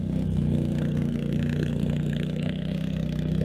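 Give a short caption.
Can-Am Outlander XMR 1000R ATV's V-twin engine revving as the quad pulls away.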